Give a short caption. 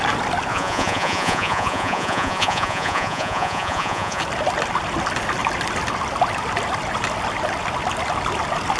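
River water flowing and trickling steadily.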